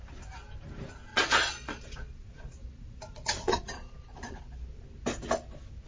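Kitchenware being handled, clinking and clattering in a few short bursts.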